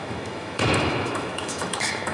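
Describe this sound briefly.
Table tennis ball and bats in a rally.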